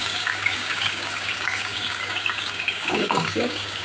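A piece of fish frying skin-side down in hot oil in a nonstick pan: a steady sizzle with dense fine crackling.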